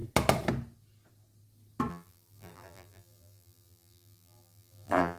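Non-stick wok set back down on a glass hob with a clatter, then a wooden spatula knocking against the wok twice, about one and a half seconds in and near the end.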